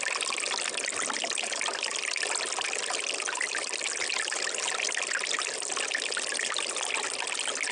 Soundscapes > Nature
Medium Stream Tiny Marbles
river, trickle, waterstream